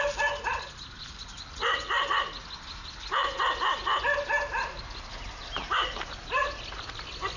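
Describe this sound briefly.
A dog barking repeatedly in short runs of barks, with brief pauses between the runs.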